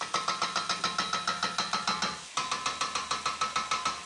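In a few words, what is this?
spoon on pot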